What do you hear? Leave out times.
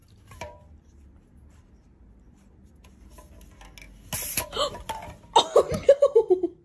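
A few faint taps.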